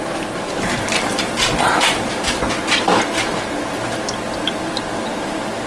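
Light clicks and knocks from handling a stainless steel freeze-dryer tray and a milk jug, clustered in the first half, with one sharper knock a little after three seconds in.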